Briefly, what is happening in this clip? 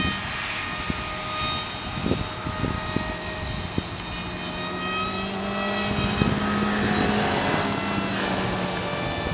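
Radio-controlled F-22 model airplane in flight, its motor giving a high, steady whine that rises and falls slightly in pitch as the plane manoeuvres.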